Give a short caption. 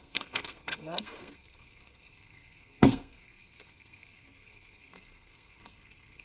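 Small tabletop water fountain trickling steadily, with tarot cards being shuffled and dealt onto a wooden tabletop.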